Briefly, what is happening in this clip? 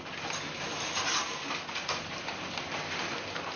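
Steady rain falling during a thunderstorm, with scattered sharper ticks of drops striking a nearby surface.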